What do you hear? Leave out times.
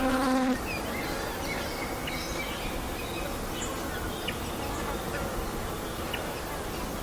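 Night-meadow insect soundscape.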